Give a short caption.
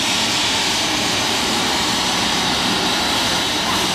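A rescue helicopter's turbine engine running steadily: a constant whine over an even rush of noise.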